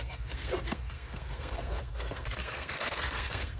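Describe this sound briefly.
Brown kraft packing paper crinkling and rustling as it is handled and lifted out of a cardboard shipping box.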